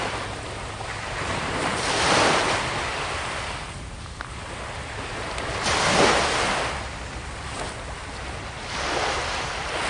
Jinning Township, Kinmen County - Sound of the waves
Sound of the waves
Zoom H2n MS+XY
金門縣 (Kinmen), 福建省 (Fujian), Mainland - Taiwan Border